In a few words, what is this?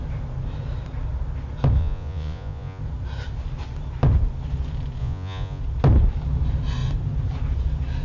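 rumble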